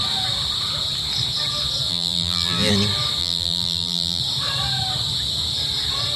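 Crickets chirping in a steady, unbroken high-pitched chorus, with faint background voices and a short voice-like sound about three seconds in.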